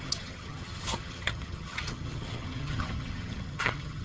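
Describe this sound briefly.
Footsteps crunching on a rough, stony path: irregular light crunches and clicks.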